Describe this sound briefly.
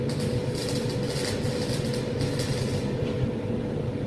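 Steady hum of a workshop fume extraction fan with a constant tone, broken by spells of crackling hiss from a welding arc.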